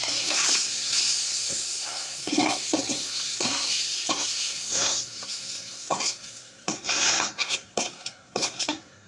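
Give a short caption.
A metal spoon scrapes and clinks against a metal cooking pot as the cooked pumpkin peel and chillies are scraped out, over a steady sizzle from the hot oiled pot.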